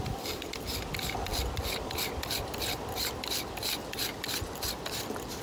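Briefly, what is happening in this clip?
Plastic threads rasping and clicking as an aftermarket 1.5 inch adapter is screwed into the housing of a vintage Healthways Hope-Page mouthpiece.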